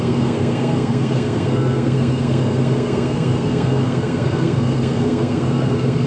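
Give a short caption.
Steady, even low hum of aircraft engines heard from inside an airliner cabin.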